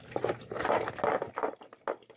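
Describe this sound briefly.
A dog eating chicken noodles from a plastic bowl: rapid, irregular chewing, smacking and slurping.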